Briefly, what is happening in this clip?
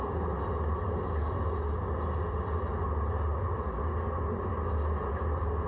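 Stationary 1983 Siemens-Duewag U2 light-rail car giving off a steady, deep hum and drone from its running onboard equipment, with no change in pitch or level.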